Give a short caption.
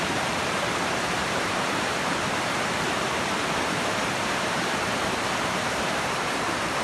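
Steady rush of a mountain creek's white water, an even hiss that holds unchanged throughout.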